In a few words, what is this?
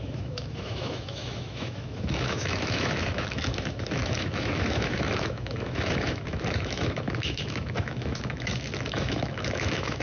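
crab shell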